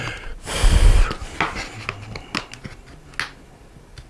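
Thin plastic body part of a Go-Go folding mobility scooter being handled and worked at a superglued break: a short rubbing rush about a second in, then a few sharp plastic clicks as the glued joint fails to hold.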